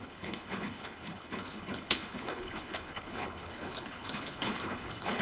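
A red plastic wire nut being twisted by hand onto three wires: faint scraping and small clicks, with one sharper click about one and a half seconds in.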